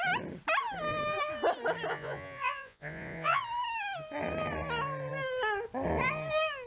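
German Shepherd puppy howling and whining in a string of short, wavering cries that slide up and down in pitch.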